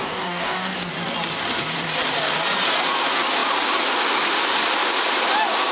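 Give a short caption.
Thousands of plastic rubber ducks pouring out of tipped containers into canal water.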